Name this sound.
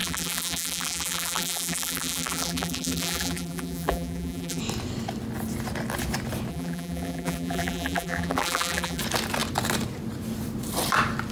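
plastic wrapper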